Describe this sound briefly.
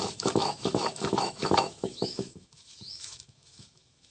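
Stone roller rubbed rapidly back and forth on a flat grinding stone (sil-batta), crushing wet roselle into chutney paste.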